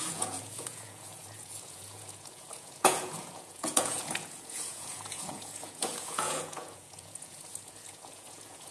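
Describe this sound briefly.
Thick mutton curry bubbling in a metal pot while a wooden ladle stirs it, with the steel lid and ladle clinking and knocking against the pot now and then.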